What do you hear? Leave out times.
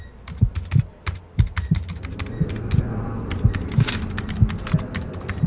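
Rapid, irregular clicking of typing on a computer keyboard, over low thuds.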